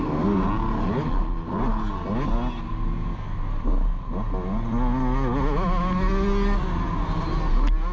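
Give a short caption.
Dirt bike engine revving hard, its pitch climbing and dropping again and again as the throttle is opened and closed through the gears.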